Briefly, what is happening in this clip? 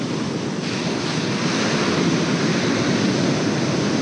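Ocean surf breaking and washing up the beach, rising and falling in slow surges, with wind buffeting the microphone.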